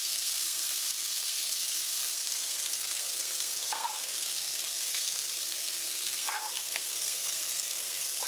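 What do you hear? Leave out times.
Bone-in wild boar ribs sizzling steadily as they fry in a hot pan, with a few short sharp clicks of utensils along the way.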